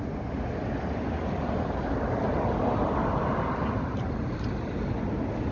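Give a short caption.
Street traffic noise with a vehicle going past.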